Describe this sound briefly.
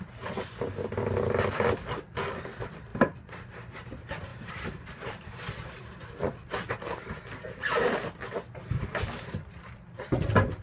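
Cardboard box and packing pieces being handled: irregular rubbing, scraping and rustling with scattered knocks as parts are pulled out of the box.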